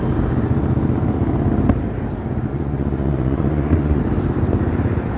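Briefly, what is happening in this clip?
Royal Enfield Interceptor 650's parallel-twin engine running with a steady, low exhaust note, heard from the rider's seat while riding slowly through traffic.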